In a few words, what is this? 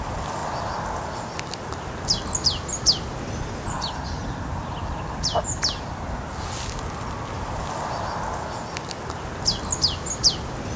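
goose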